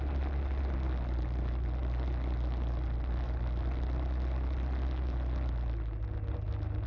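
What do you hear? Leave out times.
Arctic Cat ATV engine running steadily under way, with a rushing hiss over it.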